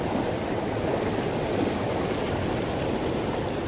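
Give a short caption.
Shallow rocky river rushing over boulders in white-water rapids: a steady, even rush of water.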